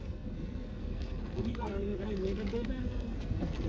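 Steady low rumble of road and engine noise inside a moving car's cabin, with people's voices over it.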